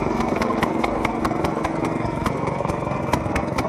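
Antique stationary gas engines running, a steady low engine sound with sharp clicks about five times a second.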